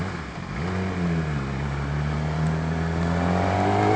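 Yamaha R6 inline-four with an Akrapovic exhaust riding at low revs in slow traffic, with a brief dip in the engine note in the first second, then the revs climb steadily from about three seconds in as the throttle opens.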